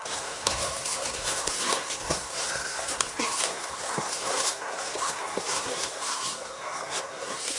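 Hunters crashing through dense woodland undergrowth: leaves rustling and many twigs snapping, with hunting dogs barking in the brush. The noise starts and stops abruptly.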